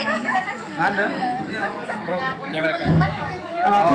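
Women's voices chattering in a lively exchange, in a large room. There is a low thump about three seconds in.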